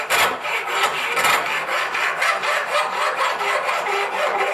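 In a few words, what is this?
file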